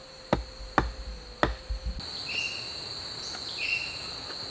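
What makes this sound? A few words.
insects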